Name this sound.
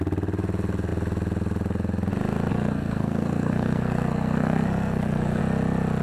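ATV engine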